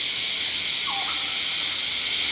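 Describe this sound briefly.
Steady rainforest insect chorus, an even high buzzing.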